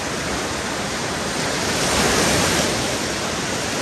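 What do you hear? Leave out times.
Sea waves breaking and washing up a beach.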